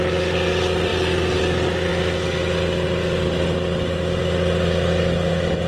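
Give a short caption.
Diesel engine of a Caterpillar Challenger MT765B rubber-tracked tractor running steadily under load, pulling a seven-furrow reversible plough through the soil.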